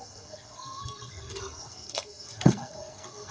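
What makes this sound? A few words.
outdoor ambience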